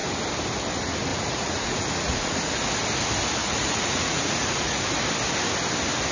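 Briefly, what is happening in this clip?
Steady rushing roar of a waterfall and a rocky mountain stream.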